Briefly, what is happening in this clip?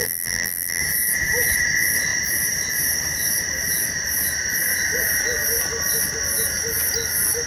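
Night insects.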